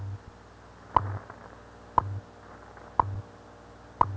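NBS shortwave time-signal broadcast (WWV/WWVH) on 10 MHz: a short tick every second, each followed by a brief low hum of the 100 Hz time code, over faint shortwave hiss.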